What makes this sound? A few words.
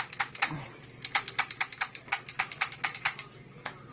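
toy gun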